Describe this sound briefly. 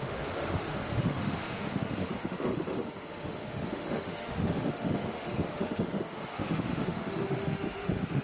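Boeing 767-200's twin jet engines running at taxi power: a steady rushing noise with a faint high whine, as the airliner taxis. Gusty wind buffets the microphone throughout.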